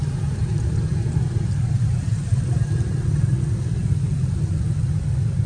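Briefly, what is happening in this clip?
Steady low outdoor rumble, with faint distant sounds over it.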